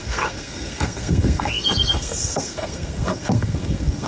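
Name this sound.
knife chopping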